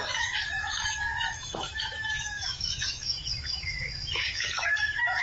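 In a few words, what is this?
rooster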